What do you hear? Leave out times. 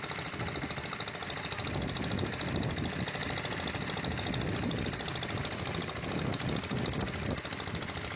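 Fishing trawler's engine running steadily.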